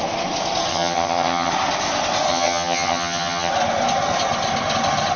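Diesel engine of a mobile egg-laying concrete block-making machine running steadily.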